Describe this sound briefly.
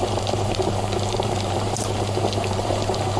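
Water boiling in a Medicare electric steam inhaler: a steady bubbling with scattered small pops, over a low steady hum, as the water reaches the boil and steam starts to come out.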